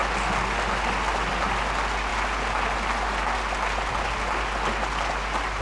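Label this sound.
audience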